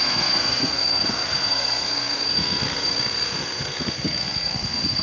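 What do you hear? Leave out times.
Mikado Logo 600 electric radio-controlled helicopter in flight: a steady high-pitched motor and gear whine over the rush of the spinning rotor blades, swelling and fading as the model flies nearer and farther.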